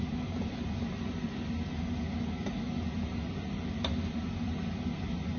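Steady low hum with hiss, and two light knocks, about two and a half seconds in and again a second and a half later, of a wooden spatula against a metal pot as spaghetti is tossed.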